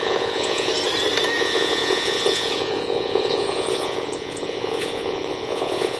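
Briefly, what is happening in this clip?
Electric motors and gearboxes of a radio-controlled excavator and dozer whirring steadily as they dig and push gravel, with a higher motor whine rising and falling a few times.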